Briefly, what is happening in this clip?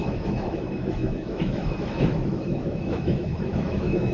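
Steady mechanical rumble and hum with a faint high whine, from a jet bridge and a parked airliner during boarding, with footsteps and rolling luggage mixed in.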